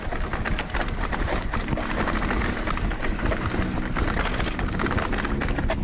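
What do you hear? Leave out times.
Mountain bike riding fast down a rough trail: a steady rumble of tyres and rushing air, with many sharp clacks and rattles as the bike bounces over rocks and roots.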